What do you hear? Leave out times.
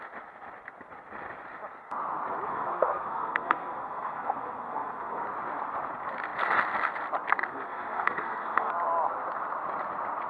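Rough sea and wind along a sea wall.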